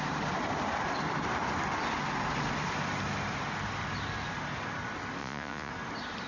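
Engine and road noise of a car driving along a street, with a rushing sound that swells about half a second in and slowly eases off. A few faint short bird chirps come through now and then.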